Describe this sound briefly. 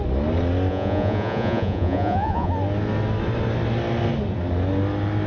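Arctic Cat Wildcat Trail side-by-side's engine running under the driver, revving up and easing off several times as it is driven, its pitch rising and falling.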